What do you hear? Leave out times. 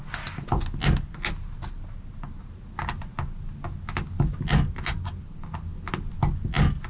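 Spring-loaded impact punch-down tool snapping as it punches conductors down into a plastic keystone jack.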